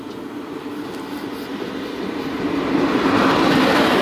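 SNCF BB 27000 electric freight locomotive approaching along the track and passing close by. Its sound swells steadily and is loudest near the end as the locomotive draws level.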